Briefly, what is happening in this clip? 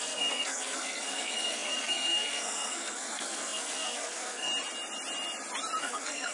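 Stick vacuum cleaner running steadily, its motor giving a high whine.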